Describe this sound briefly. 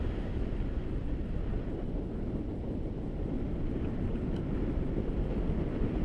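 Airflow buffeting the microphone of a camera riding on a tandem paraglider in flight: a loud, steady low rumble of wind noise.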